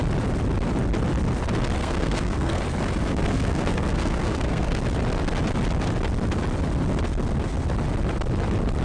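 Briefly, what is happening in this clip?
Strong nor'easter wind buffeting the microphone, a loud, continuous rumble.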